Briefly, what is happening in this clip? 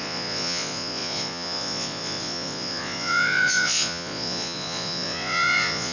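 Steady high-pitched insect chirring, like a cricket.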